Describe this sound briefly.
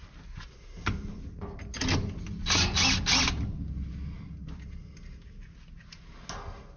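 DeWalt cordless drill.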